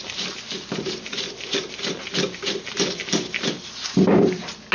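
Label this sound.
screwdriver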